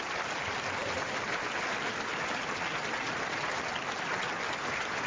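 Audience applauding: dense, steady clapping that holds at one level throughout.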